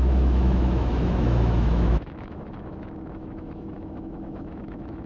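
Bass boat's outboard motor running at speed, a steady low drone with wind buffeting the microphone; about two seconds in it cuts suddenly to a much quieter steady hum of the boat moving over the water.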